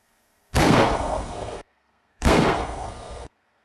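Two loud booming crashes about a second and a half apart, each dying away for about a second and then cut off abruptly, over a faint hiss at the start.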